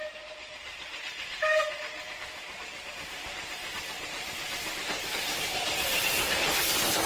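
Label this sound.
steam train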